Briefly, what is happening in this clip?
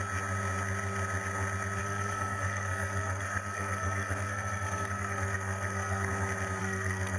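Quadcopter's electric motors and propellers whining at a steady pitch, heard from the onboard camera.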